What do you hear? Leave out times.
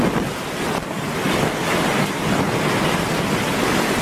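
Typhoon-force wind with driving rain.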